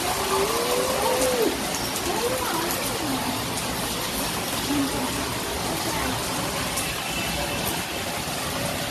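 Heavy rain falling steadily, an even hiss of rain with occasional sharp ticks of drops close by. In the first three seconds a few short wavering tones rise and fall over the rain.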